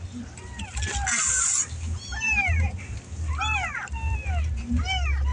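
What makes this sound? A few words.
kitten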